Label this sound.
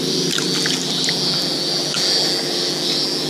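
animal calls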